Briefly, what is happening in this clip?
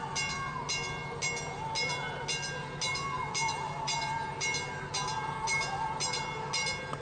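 Chicago and North Western bi-level passenger train rolling slowly up to and past the listener.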